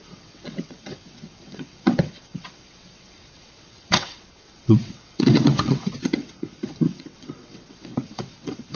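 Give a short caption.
Irregular clicks, taps and knocks of hands and a tool on the BMW E90's plastic cabin filter housing cover as its screws are taken out, some in quick clusters with short gaps between.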